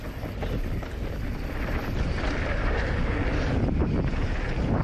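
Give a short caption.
Downhill mountain bike descending a rough dirt trail at speed: tyre noise on dirt and rocks, with the chain and frame rattling and knocking over bumps, and wind rushing over the camera microphone.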